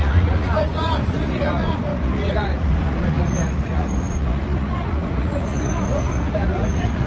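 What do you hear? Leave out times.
Busy city street.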